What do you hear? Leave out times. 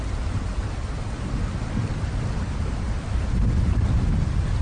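Steady rain with low rolls of thunder.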